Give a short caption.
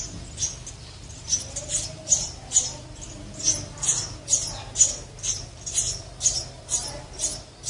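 House sparrows chirping at the nest.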